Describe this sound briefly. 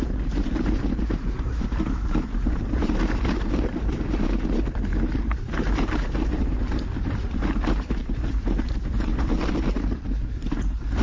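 Wind buffeting a camera microphone on a mountain bike ride: a loud, steady low rumble with frequent short knocks and rattles from the bike over rough trail.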